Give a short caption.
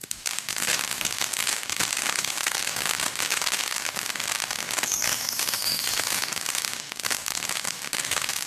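Ground firework fountain crackling.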